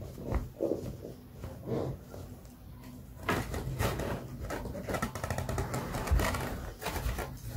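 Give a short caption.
Cloth rustling and light handling noises as a cotton fabric skirt is pulled and tucked around the foam sides of a wooden doll cradle.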